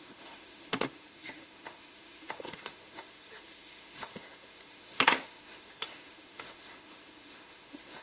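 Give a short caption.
Scattered clinks, taps and scrapes of a knife on a ceramic plate and of jars and a teapot being handled, sharp and irregular over a faint steady background.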